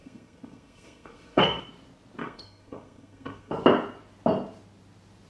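Wooden rolling pin knocking and clattering against a hard kitchen worktop while tortilla dough is rolled out: about six sharp knocks between one and a half and four and a half seconds in, the first the loudest.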